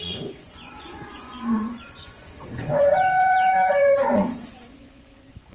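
Dairy cow mooing: one long call of about a second and a half near the middle, dropping in pitch as it ends. A short sharp noise comes at the very start.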